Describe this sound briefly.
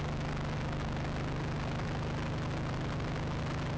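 Suzuki M109R (VZR1800) 1783 cc V-twin running at a steady motorway cruise, its drone holding one pitch throughout. Heavy wind rush lies over it on the microphone.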